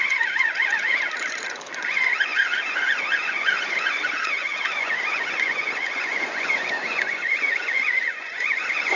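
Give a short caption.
Spinning reel being cranked steadily, a continuous whirr from its gears and line.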